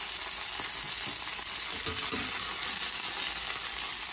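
Chicken thighs sizzling steadily in hot fat in a cast iron skillet, a sound close to deep-frying. A couple of light clicks of metal tongs against the pan come about one and a half seconds in as the pieces are handled.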